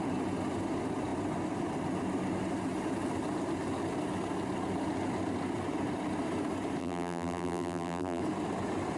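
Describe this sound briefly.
FMWorld WD102 Pro rice combine harvester running steadily under load as it harvests rice: an even, unbroken engine and machinery sound.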